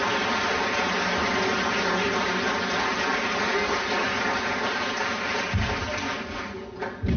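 Live theatre audience applauding steadily as actors walk on stage, dying away near the end.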